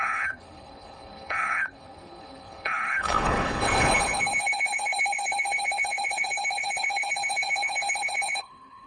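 Midland HH54VP NOAA weather radio receiving an Emergency Alert System broadcast: three short warbling data bursts of the SAME end-of-message code, a brief burst of static, then the radio's own loud, rapidly pulsing alert tone for about five seconds, which cuts off into the quieter steady 1050 Hz attention tone that announces the next severe thunderstorm warning.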